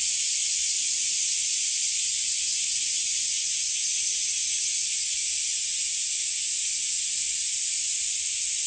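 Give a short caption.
A steady high-pitched hiss that holds at one level throughout.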